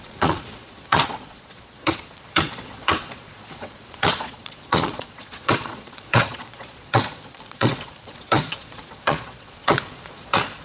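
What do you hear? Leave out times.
Dry wood being chopped with a blade.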